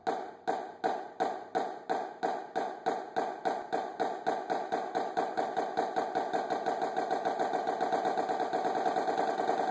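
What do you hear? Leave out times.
Marching snare drum played with sticks.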